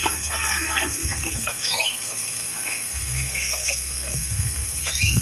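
Goats feeding on leafy forage: faint crunching, chewing and rustling of leaves as they pull at the pile, with scattered small crackles and a few soft knocks. Two short, high falling chirps sound, one near the middle and one near the end.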